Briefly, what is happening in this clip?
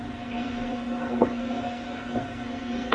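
Sharp taps and knocks of a mason's tool on Belgian block stones being set into place.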